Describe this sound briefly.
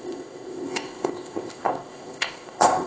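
Spoon clinking against a glass bowl.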